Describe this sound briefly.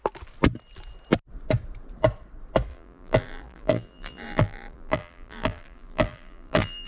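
Axe hewing the face of a split log plank stood on a stump, shaping a cutting-board blank.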